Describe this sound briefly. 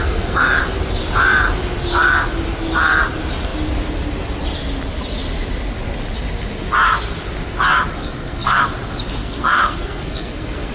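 A crow cawing in two runs of harsh, evenly spaced caws.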